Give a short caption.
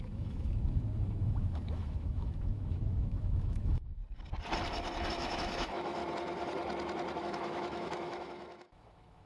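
Wind buffeting the microphone and water rushing along the hull of a sailboat under way.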